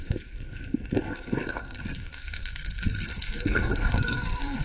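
Water sloshing and rushing around the camera with a low rumble and irregular splashy strokes; a faint wavering tone comes in near the end.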